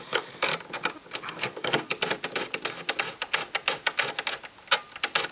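Hand screwdriver turning a screw into the plastic back of a Kriesler valve radio cabinet: a quick, uneven run of sharp clicks and ticks as the screw threads in and the tip slips and catches in the screw head.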